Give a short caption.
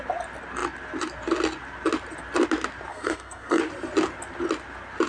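A person biting into and chewing crispy fried skin (chicharon).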